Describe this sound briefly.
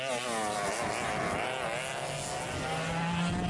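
Alley Kat II vintage dual-rear-engine go-kart running on track. The engines' pitch climbs and drops again and again as the kart speeds up and slows.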